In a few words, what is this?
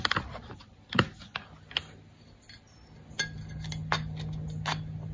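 screwdriver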